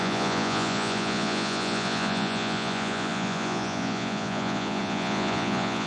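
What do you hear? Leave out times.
Turbocharged diesel engine of a pulling tractor running flat out under heavy load as it drags a weight-transfer sled; a loud, steady engine noise throughout.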